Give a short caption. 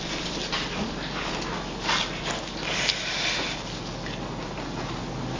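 Soft, scattered handling noises of gloved hands flexing and pressing a silicone soap mold to push out a bar of cold process soap, over a faint steady low hum.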